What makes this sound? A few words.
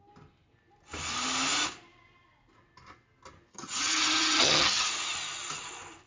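power drill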